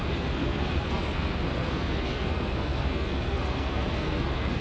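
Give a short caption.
Steady low rumble with a hiss of wind and sea noise over it, as on a vessel at sea.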